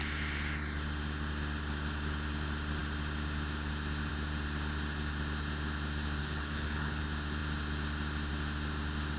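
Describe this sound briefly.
A large engine idling steadily at constant speed, a low even drone that does not change throughout.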